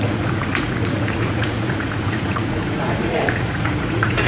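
Urad dal masala vadas deep-frying in hot oil in a kadai: a steady crackling sizzle made of many small pops. A sharp click comes about a second in, and a brief louder burst of crackle and scraping just after four seconds, as a wire skimmer is worked through the frying vadas.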